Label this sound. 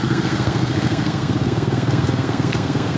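motorcycle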